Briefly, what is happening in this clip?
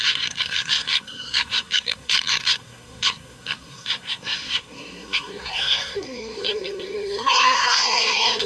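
Red fox calling.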